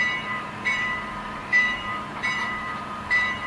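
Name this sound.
locomotive bell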